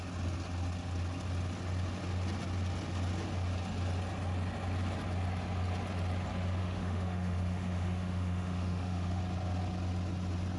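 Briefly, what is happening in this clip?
Diesel engine of a tracked rice combine harvester running steadily while it cuts and threshes.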